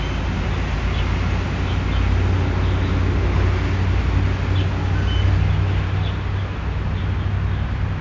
Lingya District - In the park
In the park, Sony ECM-MS907, Sony Hi-MD MZ-RH1